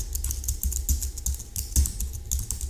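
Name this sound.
keyboard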